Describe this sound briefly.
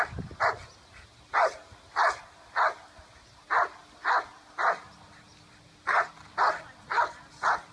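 Rottweiler barking.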